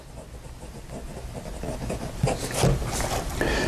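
Bulow fountain pen's steel nib writing cursive on graph paper: a faint scratching of nib on paper that starts about a second in and grows a little, with a few light ticks from the strokes.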